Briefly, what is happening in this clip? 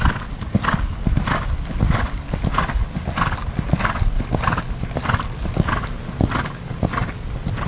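Hoofbeats of a Gypsy horse trotting on a sand arena.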